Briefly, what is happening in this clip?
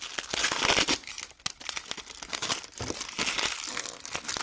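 Foil trading-card pack wrappers crinkling and tearing as packs are opened and handled.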